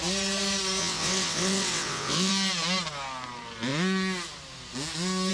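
Small youth dirt bike engine revving up and down as the rider works the throttle on a rough trail climb, its pitch dropping and rising several times and holding steady near the end as the bike comes close.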